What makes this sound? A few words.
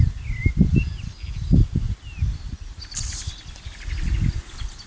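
wind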